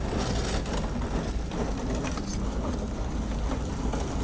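Steady low rumble of background noise, with a few faint knocks and scrapes as a cane is pushed into the hollow top of a sand scoop's handle.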